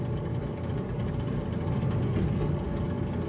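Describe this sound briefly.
Antique-style ride car's motor running steadily with a low chugging rumble as the car travels along its guide-rail track.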